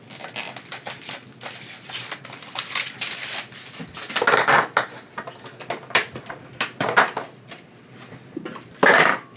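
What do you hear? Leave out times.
Trading cards and their packaging being handled on a table: crinkling and rustling with scattered clicks.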